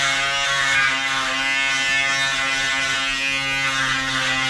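Red cordless electric shaver buzzing steadily at an even pitch as it is run over the neck, trimming stubble.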